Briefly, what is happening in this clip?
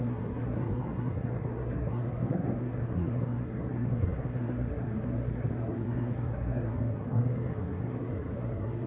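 Limited express Midori, a 783 series electric train, heard from inside while it runs along the line.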